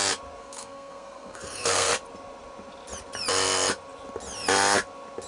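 Cordless drill driving Spax wood screws into plywood without pilot holes: short whining bursts of about half a second, four or five times, each rising in pitch as it starts.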